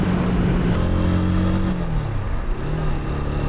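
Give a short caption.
Kymco Quannon's single-cylinder engine running under way, heard from the rider's seat over road and wind noise.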